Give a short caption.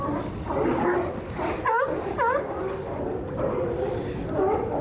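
A group of California sea lions barking, many short calls overlapping and repeating, over a steady low background rush.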